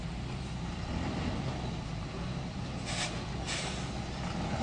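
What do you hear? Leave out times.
Heavy truck engines running as trucks crawl through deep mud and standing water.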